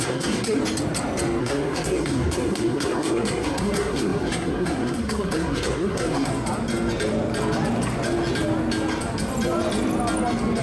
Calçadão de Londrina: Vendedor de berimbaus - Vendedor de berimbaus / Seller of berimbaus
Panorama sonoro: um vendedor de berimbaus tocava e cantava músicas tradicionais da capoeira em uma banquinha improvisada próximo à Praça Willie Davids. Nas proximidades, várias pessoas circulavam pelo Calçadão, veículos trafegavam pelas ruas e locutores de lojas anunciavam produtos e ofertas. Ainda, um homem abordava as pessoas na tentativa de vender docinhos.
Sound panorama: A berimbaus salesman played and sang traditional capoeira songs on an improvised stool next to Willie Davids Square. Nearby, several people circled the boardwalk, vehicles drove through the streets, and announcers advertised products and offers. Still, a man approached people in an attempt to sell sweets.